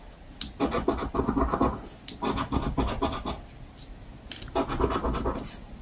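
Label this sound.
scratchcard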